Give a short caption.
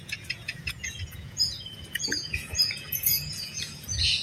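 Small birds chirping repeatedly in the background.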